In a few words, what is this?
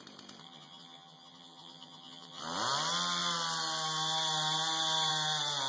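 chainsaw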